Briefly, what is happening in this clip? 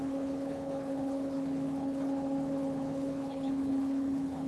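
A steady, even droning tone with overtones, holding one pitch throughout.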